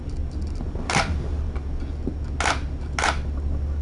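Nikon DSLR shutter firing four times, sharp single clicks: one right at the start, one about a second in, then two close together near the end.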